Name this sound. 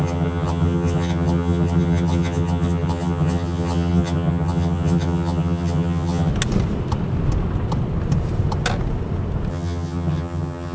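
car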